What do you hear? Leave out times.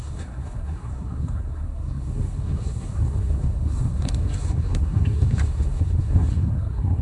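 Steady low rumble of a car driving, heard from inside the cabin: road and engine noise with no change in pace.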